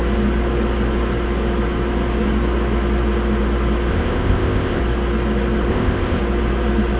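Steady mechanical hum with a constant pitched tone over a deep rumble, unchanging throughout, with no distinct clicks or knocks.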